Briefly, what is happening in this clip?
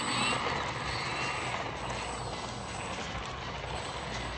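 Electric RC plane's brushless 3536 1000kv motor spinning an 11x6 propeller at low throttle while the plane taxis on asphalt, giving a steady motor-and-prop sound.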